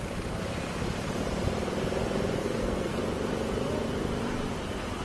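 Vehicle engines running with a steady low rumble, heard from inside a car. A faint droning hum comes up about one and a half seconds in and fades near the end.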